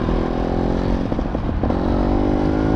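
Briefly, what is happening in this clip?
Off-road motorcycle engine under way on a dirt track.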